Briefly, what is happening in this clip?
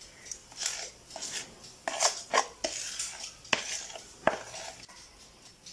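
A metal utensil scraping cake batter out of a plastic mixing bowl into a baking tray.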